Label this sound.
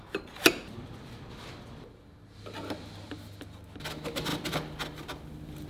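motorcycle engine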